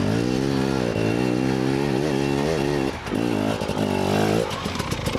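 Enduro dirt bike engine pulling up a rocky climb, its pitch rising and falling with the throttle. It then gives two short throttle bursts about three and a half and four and a half seconds in, before dropping away.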